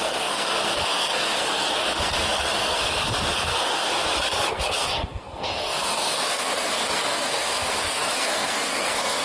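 Waterfall pouring into a rock pool: a steady rush of falling water, briefly cut off just before the middle.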